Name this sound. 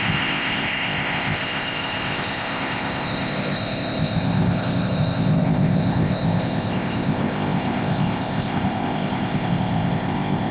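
jet engine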